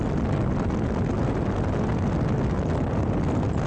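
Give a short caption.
Bajaj Dominar 400 motorcycle riding at highway speed, around 100 km/h: a steady, loud rush of wind over the microphone mixed with the engine's drone.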